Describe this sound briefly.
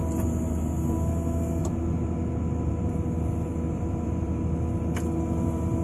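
Volvo EW160 wheeled excavator's diesel engine and hydraulics running steadily while its hydraulic mowing basket cuts ditch-bank grass.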